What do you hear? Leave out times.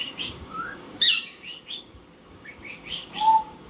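Alexandrine parakeets squabbling with short, sharp squawks and chirps at irregular intervals.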